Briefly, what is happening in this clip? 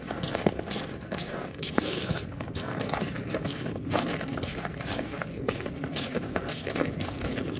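Footsteps walking steadily along a snowy path, a continuous run of short irregular steps.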